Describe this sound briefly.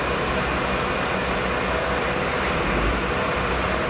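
Fire engine running steadily at the scene, its engine driving the pump that feeds charged hoses: a dense, even drone with a low hum.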